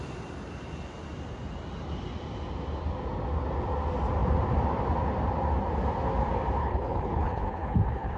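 Business jet on short final, its jet engine noise rolling away after it passes low overhead, then swelling again as a steady rumble about a third of the way in and holding.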